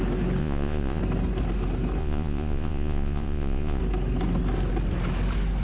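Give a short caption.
A small fishing boat's engine runs steadily at a low drone while a lobster pot is hauled aboard.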